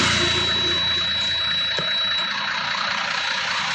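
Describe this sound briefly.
Truck diesel engine idling steadily.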